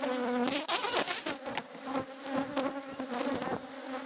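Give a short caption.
Honeybees buzzing in a dense, steady hum around an open hive, the pitch wavering in places.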